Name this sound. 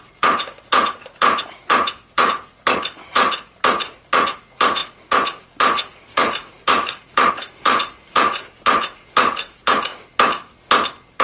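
blacksmith hammer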